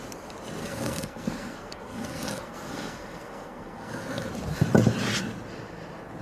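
A scrap wood block with a pencil on it sliding and rubbing over a plywood sheet against the sawhorse legs, marking them to height, with a louder knock about five seconds in.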